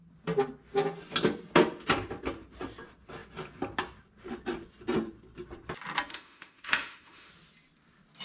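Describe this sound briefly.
Workshop sounds of hand tools and engine parts being handled during tractor reassembly: an irregular run of clinks, knocks and clicks.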